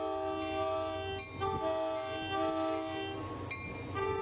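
Diesel locomotive air horn sounding loudly in long chord blasts with brief breaks, over the low rumble of an approaching train.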